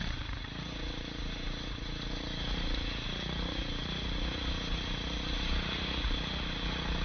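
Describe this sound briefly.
A vehicle running steadily, with a few sharp clicks or knocks.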